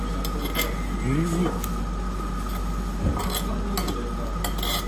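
Cutlery and dishes clinking a few separate times at a restaurant table, over a steady background hum.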